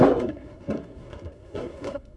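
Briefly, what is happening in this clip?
Freezer's rear evaporator cover panel being pushed and seated into place.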